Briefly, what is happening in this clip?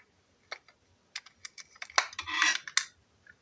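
Small plastic toy train engines being handled and taken apart with a small screwdriver.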